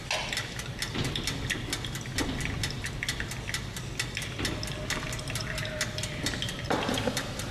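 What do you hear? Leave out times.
Hot water poured in a thin stream from a gooseneck kettle onto coffee grounds in a paper-filtered pour-over dripper.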